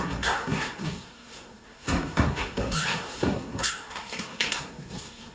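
A boxer puppy in a wild fit of play, making a run of short, irregular dog sounds mixed with knocks as it dashes about.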